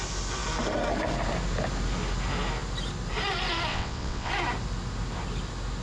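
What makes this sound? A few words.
RC car motor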